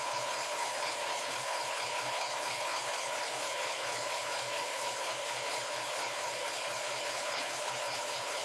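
Drill motor of a DIY magnetic stirrer running steadily at speed, a constant high tone with a fast, even pulsing hum underneath.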